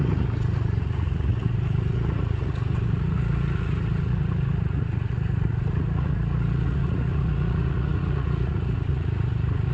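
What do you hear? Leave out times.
Motor scooter engine running steadily while riding, with road and wind noise.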